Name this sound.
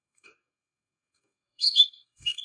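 canary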